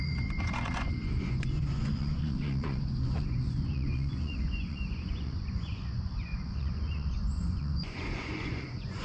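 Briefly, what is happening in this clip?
Electric motor and rotor of a YXZNRC F09 Black Hawk RC helicopter spooling up on the ground.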